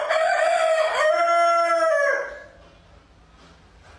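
Rooster crowing once, loud and close, a single long cock-a-doodle-doo of about two and a half seconds that starts abruptly and fades out.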